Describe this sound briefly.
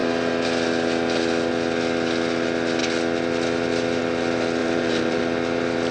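Gas-engine wood chipper (DK2 OPC506, Kohler single-cylinder engine) running steadily at full speed.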